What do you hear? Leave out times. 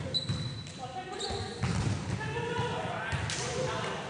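Volleyballs being struck by hands and arms and bouncing off the court floor, repeated sharp hits throughout, echoing in a large sports hall. Players' voices call and chat throughout.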